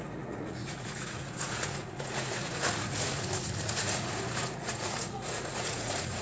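Paper napkin rustling and crinkling as it is rubbed over the mouth: a run of short, scratchy rustles that come thicker after the first second or so.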